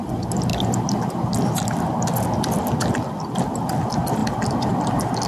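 Small dogs chewing and licking soft chicken from a hand: faint, irregular wet clicks of mouths working, over a low steady background hum.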